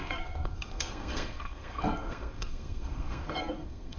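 A small ceramic dish clinking against a serving bowl a few times, each clink ringing briefly, as diced vegetables are tipped from it into the bowl.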